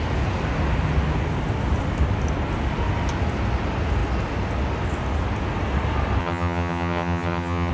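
Tram running, a steady low rumble with a faint whine.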